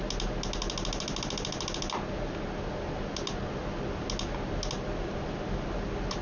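Computer mouse button clicking: a fast run of about ten clicks a second for about a second and a half, then single and double clicks spaced a second or so apart.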